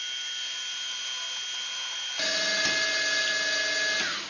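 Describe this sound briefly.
Milling machine spindle running with a steady whine while a small twist drill bores tap-drill holes for a 3 mm tap in an aluminium plate.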